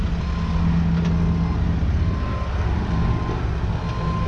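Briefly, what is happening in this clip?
Bobcat mini excavator tracking under power.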